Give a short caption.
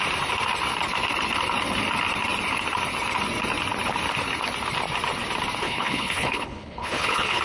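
Small electric motor and gearbox of a WPL C24-1 1/16-scale RC crawler truck whining as it drives.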